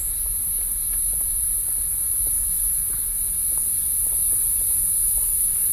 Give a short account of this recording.
Trail, Stream flow of sound, Cicadas, Frogs calling, Sony PCM D50 + Soundman OKM II